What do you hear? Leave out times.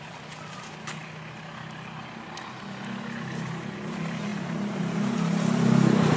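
Motorcycle engines passing.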